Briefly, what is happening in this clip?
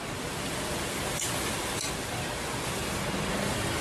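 Grated carrots and onion frying in ghee in an aluminium pan with a steady sizzle, while a metal spoon stirs them: a few sharp clicks of the spoon against the pan.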